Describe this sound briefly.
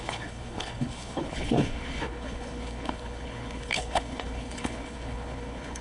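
Camera handling noise as the camera is picked up and moved.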